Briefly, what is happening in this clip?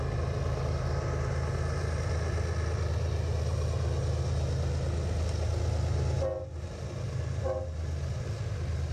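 BNSF diesel-electric freight locomotives working hard upgrade, a loud steady low engine drone under heavy load as they haul a double-stack container train up a steep grade.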